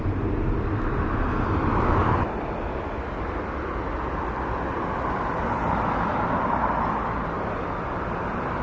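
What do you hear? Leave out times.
Airbus A320 jet engines running at taxi power: a steady rumble with a hiss that swells and fades. The sound changes abruptly a few times where the recording is cut.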